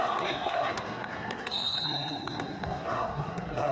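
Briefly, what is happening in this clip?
Wrestling-hall noise: men calling and shouting from the mat side in short bursts throughout.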